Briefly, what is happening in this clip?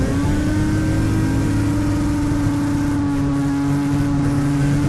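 Drift car's engine held at steady high revs, heard from inside the cabin during a slide on ice.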